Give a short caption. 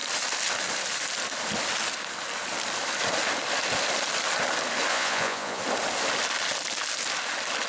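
Sawmill Geyser, a fountain-type geyser, erupting: a steady rush of splashing hot water broken by many sharp splashes as brief, overlapping spikes of water burst from its pool and fall back.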